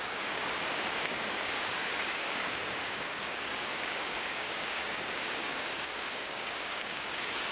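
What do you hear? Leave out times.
Small waves washing onto a sandy shore, a steady rushing noise that keeps an even level throughout.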